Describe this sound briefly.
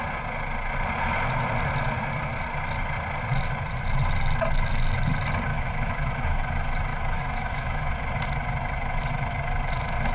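Four-wheel drive driving over desert sand tracks and dunes, engine and wind noise heard at the bonnet.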